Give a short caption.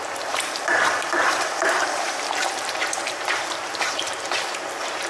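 A spatula stirring thick tomato sauce in a non-stick frying pan: a steady sizzle of the simmering sauce with irregular scrapes and light taps of the spatula against the pan.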